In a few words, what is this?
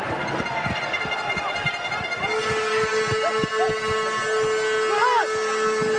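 hooter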